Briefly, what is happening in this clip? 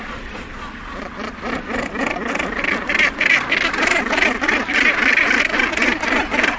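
Northern gannets at the edge of a colony giving harsh, rapidly pulsed cackling calls. Several birds overlap in waves that swell and fade.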